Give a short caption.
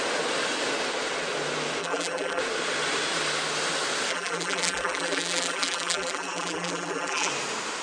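Passenger train hauled by an EU44 Husarz electric locomotive (Siemens EuroSprinter) rolling past along the platform.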